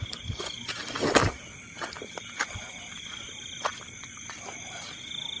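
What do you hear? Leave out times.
Frogs and insects calling in a night chorus.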